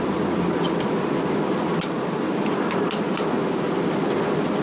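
Plastic LEGO pieces clicking and tapping as they are handled and pressed onto the model: one sharp click about two seconds in, then a quick run of four lighter clicks.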